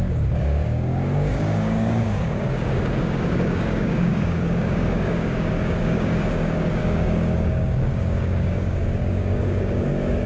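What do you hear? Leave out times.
V-twin sport motorcycle engine running at low speed.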